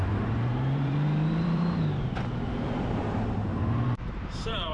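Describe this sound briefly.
Honda Gold Wing F6B motorcycle's flat-six engine running under way with road and wind noise.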